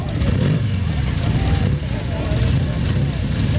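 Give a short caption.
A three-cylinder four-stroke motorcycle engine idling and being blipped.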